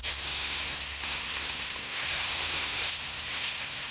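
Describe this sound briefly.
Sliced bitter melon and dried shrimp sizzling steadily in hot oil in a nonstick wok as they finish frying, with chopped tomato just added. A wooden spatula stirs and scrapes through them now and then.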